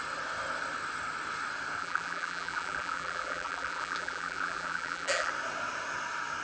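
Steady hiss with one short knock about five seconds in.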